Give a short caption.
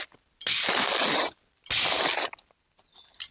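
Plastic sheeting crinkling in several short bursts as it is handled and pressed against the shelter's pole frame, with a few sharp clicks among them.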